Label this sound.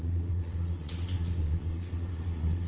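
soundtrack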